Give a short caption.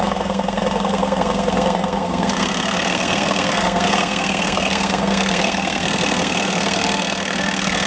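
An engine running steadily at an even idle.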